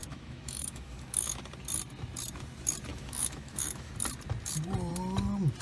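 Ratchet wrench clicking in short bursts, about two a second, as it backs out the bolts holding an automatic shifter assembly.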